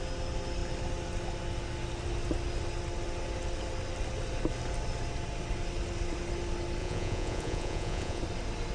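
Steady rush of a fast-flowing creek, with a faint steady mechanical hum beneath it.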